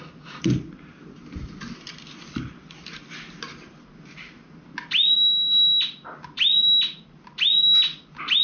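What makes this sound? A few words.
electric motor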